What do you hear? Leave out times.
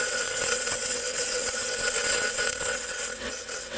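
Steel tari blade being ground against a spinning motor-driven abrasive disc, throwing sparks: a steady grinding hiss over the disc's running whine.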